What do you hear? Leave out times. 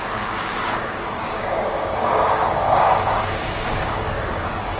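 Vacuum cleaner running steadily with a brush nozzle drawn over a cat's fur; the rushing suction noise swells and fades as the nozzle moves over the coat.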